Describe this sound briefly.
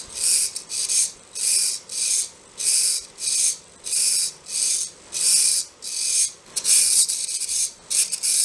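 Hobby servo driving a robot arm gripper.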